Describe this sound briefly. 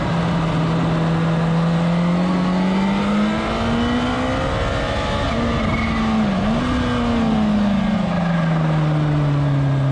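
Sport motorcycle's engine heard on board while lapping a race circuit, its pitch rising and falling with throttle and gear changes through the corners.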